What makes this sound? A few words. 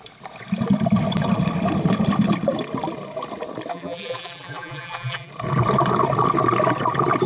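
water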